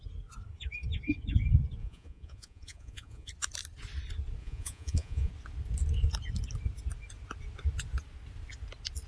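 Chewing and crunching of crisp fried quail eaten by hand, a stream of small sharp crunches and clicks. A few short bird chirps sound about half a second in.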